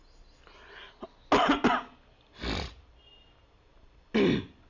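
A person coughing: two sharp coughs in quick succession about a second in, a short breath, then another cough near the end.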